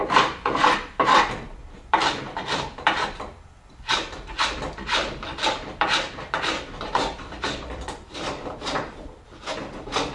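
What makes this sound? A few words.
hand plane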